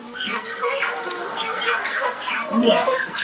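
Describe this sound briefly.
Chickens clucking.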